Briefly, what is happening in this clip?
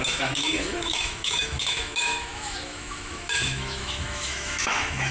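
A utensil scraping and tapping against a ceramic plate and a stainless steel bowl as grated food is pushed off the plate into the bowl.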